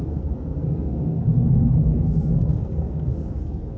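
Dodge Ram 3500 pickup driving on a highway, heard inside the cab: a steady low rumble of engine and tyre noise that swells briefly about one and a half seconds in.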